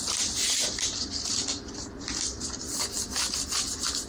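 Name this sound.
tape backing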